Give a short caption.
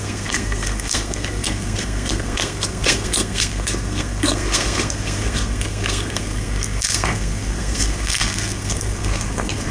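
Close-miked eating: bites and chewing with irregular sharp smacks and clicks, over a steady low hum.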